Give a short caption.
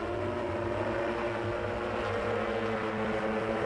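Jetson One prototype's eight brushless electric motors and propellers humming steadily as the multirotor hovers with its pilot, a layered drone-like whine that wavers slightly in pitch as the rotors adjust.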